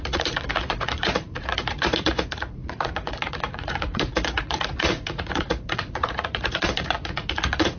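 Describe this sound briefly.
Fast, continuous typing on a compact pink Ajazz Bluetooth keyboard with round typewriter-style keycaps: a dense run of light key clicks with an occasional louder stroke.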